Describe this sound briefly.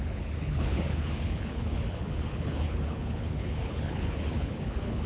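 Rough, choppy seawater rushing and churning beside a ferry, over a steady low rumble of the ship's engine, with wind buffeting the microphone.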